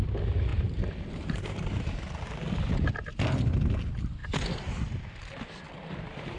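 Three-wheel inline skate wheels rolling over paving with a steady low rumble and wind on the microphone. Two sharp clacks about three and four and a half seconds in, as the skates land on and come off a wooden bench.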